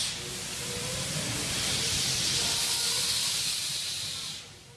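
YG-class metre-gauge steam locomotive hissing loudly as steam escapes low down around its cylinders and wheels. The hiss dips briefly just after the start, holds steady, then fades out near the end.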